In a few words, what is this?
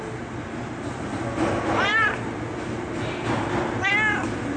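cat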